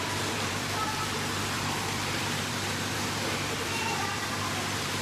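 Steady rushing background noise of an indoor swimming pool hall, like running water, over a low steady hum.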